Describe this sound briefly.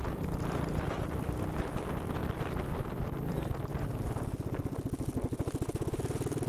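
ATV engine running as the quad rides along a rough trail, with dense trail and wind noise.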